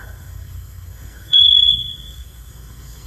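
A single high, clear ping about a second in, starting suddenly and dying away over about a second, against near silence.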